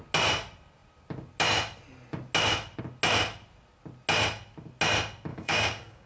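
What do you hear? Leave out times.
Hammer striking a SlapperTapper, a paintless-dent-repair slapper held against a car door's sheet metal, to knock down a crown (high ridge) at the top of the door.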